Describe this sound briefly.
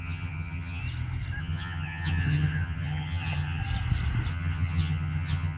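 Small birds chirping in quick repeated high notes.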